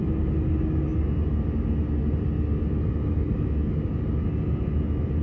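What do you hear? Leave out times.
Jet airliner heard from inside the cabin during climb-out after takeoff: a loud, steady rumble of engines and rushing air.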